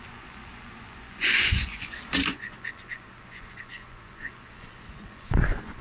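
Handling noises from a wooden rifle stock being worked by hand: a short rushing scrape about one and a half seconds in, a sharp click just after, a few faint ticks, and a heavier knock near the end.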